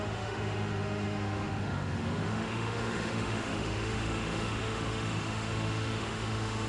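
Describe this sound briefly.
Kawasaki Brute Force 750 ATV's V-twin engine revving as the quad drives through pond water, its pitch rising and falling several times.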